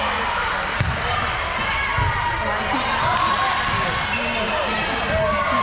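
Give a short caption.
Indoor volleyball rally on a hardwood gym floor: sneakers squeaking in short chirps, the ball struck a few times with dull thumps, and players' and spectators' voices calling in the hall.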